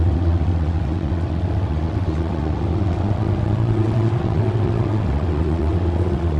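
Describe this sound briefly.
Inside the cabin of a 2023 New Flyer Xcelsior XD40 transit bus under way: its Cummins L9 inline-six diesel engine drones steadily, with road noise, and the engine note shifts a few times as the bus drives along.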